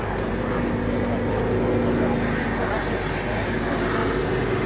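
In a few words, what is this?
aircraft engine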